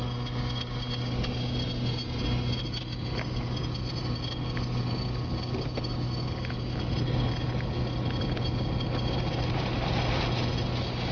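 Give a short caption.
Close tornado winds and wind-driven rain beating on a vehicle, heard from inside, over a steady low hum like an idling engine.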